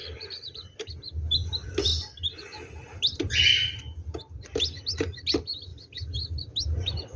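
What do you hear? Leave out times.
Newly hatched chicks peeping over and over, short high chirps, under a brooding hen. Bursts of rustling and a few clicks come and go as eggs are taken out from beneath her.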